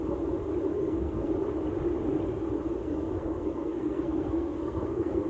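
Muffled, steady low rumble of pool water moving against a camera in a waterproof housing held at the water's surface.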